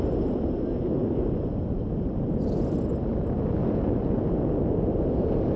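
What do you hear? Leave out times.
Airflow from tandem paraglider flight buffeting a pole-mounted action camera's microphone.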